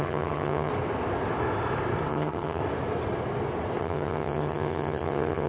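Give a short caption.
A four-engine Boeing 747 jetliner passes low overhead on approach with its landing gear down.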